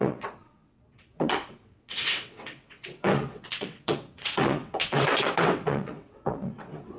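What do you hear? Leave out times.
Billiard balls on a small tabletop pool table, rolled by hand, clacking together and knocking against the rails and into the pockets.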